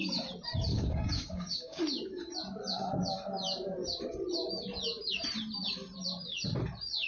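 A small bird chirping a fast, steady series of short, high, falling notes, about three a second, with a couple of dull thumps, one about half a second in and one near the end.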